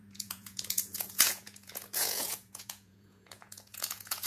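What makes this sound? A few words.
foil wrapper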